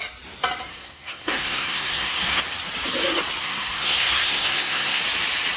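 Potato slices, meat and chillies stir-frying in a large wok with a metal spatula: a few scrapes and clinks, then from about one and a half seconds in a loud steady sizzle as the food fries over high heat.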